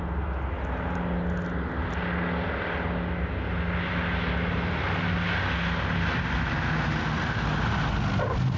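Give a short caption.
Douglas DC-3 Dakota's twin radial piston engines making a low pass: a pulsing drone that grows louder as the aircraft comes in.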